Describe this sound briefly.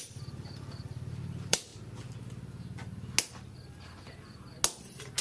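Hand hammer striking a hot steel machete blade on a steel anvil.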